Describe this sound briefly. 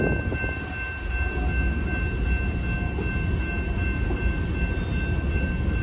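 Loaded rock train's hopper cars rolling through a grade crossing: a continuous heavy rumble of wheels on rail.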